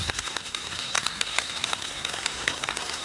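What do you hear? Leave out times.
Ferns and brush burning where a lava flow has set them alight: dense, continuous crackling and popping of the vegetation in the flames.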